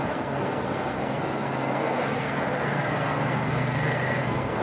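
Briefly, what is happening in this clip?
Freight train of autorack cars rolling past, a steady rumble and hiss of steel wheels on rail.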